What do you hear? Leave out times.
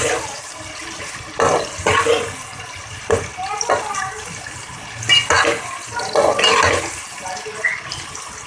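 A ladle stirring sliced onions frying in oil in a metal pot: irregular scrapes and knocks of the ladle against the pot over a faint sizzle.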